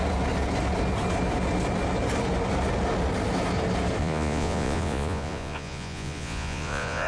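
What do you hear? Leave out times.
Freight train led by a BNSF GP39E diesel locomotive passing close by.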